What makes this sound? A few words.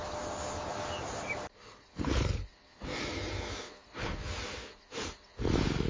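boar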